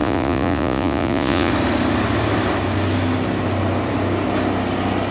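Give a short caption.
Plasser & Theurer 09-3X Dynamic Tamping Express track machine working.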